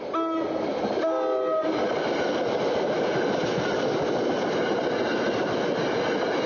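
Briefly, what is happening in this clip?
Train horn blowing the grade-crossing signal, two long blasts, a short one and a long one, as an NJ Transit commuter train reaches the crossing.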